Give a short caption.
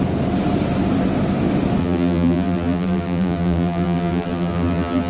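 Steady, loud industrial rumble as a crane-held ladle pours molten iron into a steelmaking converter, with the melt shop's plant running.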